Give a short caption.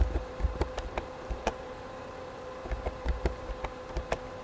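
Computer keyboard keys being typed in two short bursts of clicks, over a steady electrical hum.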